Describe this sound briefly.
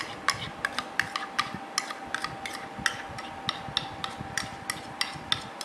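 Steel spoon scraping and tapping against a stainless steel bowl and the rim of an enamel pot while scooping out mango puree: a quick, irregular run of light metallic clinks and scrapes.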